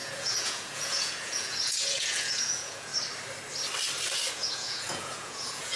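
Soft rustles and clicks of food being handled at a kitchen counter, loudest a couple of times around the middle, with faint high bird chirps in the background.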